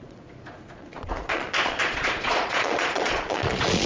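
A small audience clapping. It starts about a second in after a brief quiet and continues as a dense patter of claps.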